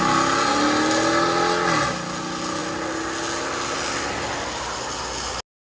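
2013 Dodge Charger's 5.7 L HEMI V8 accelerating hard away through a dual exhaust with Dynomax race bullet mid mufflers. The pitch climbs, drops at an upshift about one and a half seconds in, then climbs again more slowly as the car grows fainter. It cuts off abruptly near the end.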